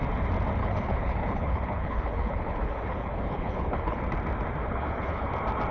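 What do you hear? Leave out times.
Freight train cars rolling past close by: a loud, steady rumble of steel wheels on rail.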